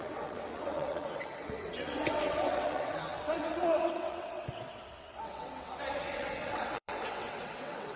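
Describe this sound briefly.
Futsal ball being kicked and bouncing on an indoor court, with players shouting to each other, all echoing in a large hall.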